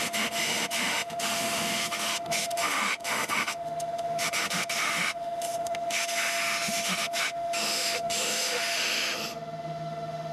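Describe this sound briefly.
Record Power Regent wood lathe spinning up with a rising whine.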